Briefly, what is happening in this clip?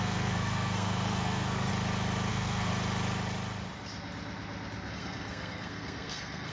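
An engine running steadily at a borehole, loud and constant, while water gushes from the discharge pipe.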